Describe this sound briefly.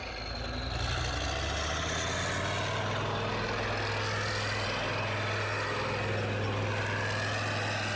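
Arjun main battle tank's V10 diesel engine running loudly as the tank manoeuvres, a deep steady drone that steps up and down in pitch.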